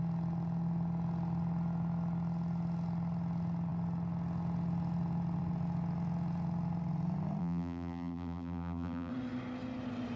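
Duramax diesel pickup trucks on a dirt drag strip start line, their engines holding a steady note before launching about seven seconds in, when the engine note rises as they accelerate away.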